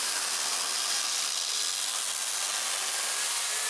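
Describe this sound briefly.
Electric angle grinders fitted with wood-carving cutters, running as they bite into a log. The motor whine keeps dipping and recovering in pitch as the cutter loads up, and the sound breaks off briefly at three edit cuts.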